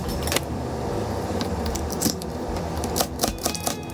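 Knife chopping celery stalks on a cutting board: a run of sharp, uneven knocks that come closer together in the second half.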